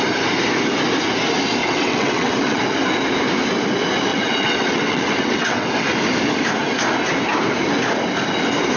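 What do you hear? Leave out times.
Freight train wagons rolling past at close range: a steady rumble and clatter of steel wheels on rail.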